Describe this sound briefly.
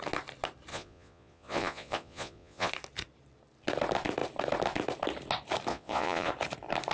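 Thin dried plaster shell over soft clay cracking and crunching as hands squeeze it. After a short hush come a few separate cracks.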